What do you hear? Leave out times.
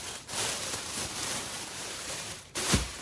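Plastic shopping bag rustling and crinkling as it is handled and opened.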